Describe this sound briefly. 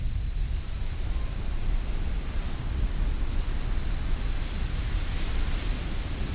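Wind buffeting the microphone in a steady low rumble, with ocean surf breaking on the beach.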